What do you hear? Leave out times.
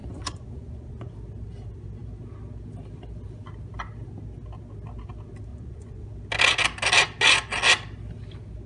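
3D-printed PLA puzzle-box parts being handled and pressed together, with a few light plastic clicks.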